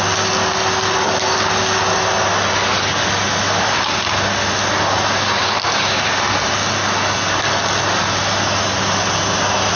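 Numatic Henry cylinder vacuum cleaner running steadily with its floor nozzle on a carpet, a motor hum under rushing air. A few sharp clicks as bits of debris are sucked up the tube.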